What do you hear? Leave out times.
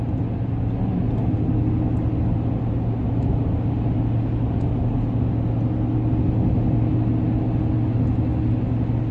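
Pickup truck driving at highway speed, heard from inside the cab: a steady engine hum over tyre and road noise.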